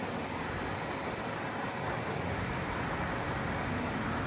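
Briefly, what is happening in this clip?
Steady outdoor background noise.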